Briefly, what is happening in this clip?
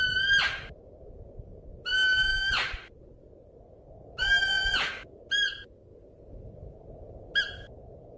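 Siberian musk deer calling.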